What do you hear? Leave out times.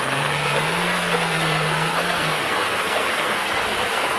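Shallow stream running over rocks: a steady rush of water.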